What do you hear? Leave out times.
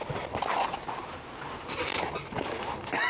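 A person coughing in a small room.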